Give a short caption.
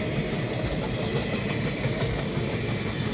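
Indian Railways diesel-hauled passenger train passing: a steady rumble of the locomotive and the coaches' wheels on the rails.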